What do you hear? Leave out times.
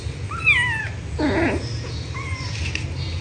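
Young kittens mewing.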